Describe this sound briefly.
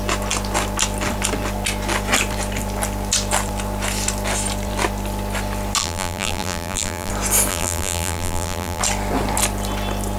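Close-miked chewing and biting of pork.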